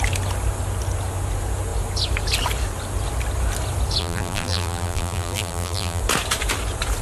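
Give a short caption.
Shallow canal water sloshing and trickling as stones are pulled by hand out of a small rock dam.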